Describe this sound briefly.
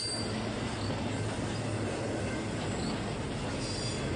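Intermodal freight train's cars passing close by: steel wheels running on the rails in a steady, unbroken noise, with a few brief high wheel squeals.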